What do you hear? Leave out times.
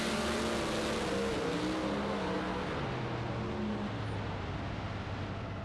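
A drag-racing car's engine idling with a steady low drone.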